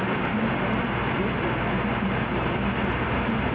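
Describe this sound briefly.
Loud, steady static-like hiss and rumble with a faint low hum underneath, dull and muffled with no high end, unchanging throughout.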